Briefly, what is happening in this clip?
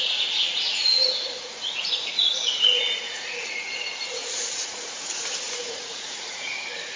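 Several small songbirds singing and calling at once, a chorus of short chirps and warbling phrases.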